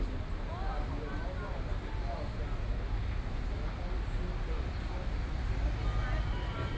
Taipei, Taiwan - in front of the apple store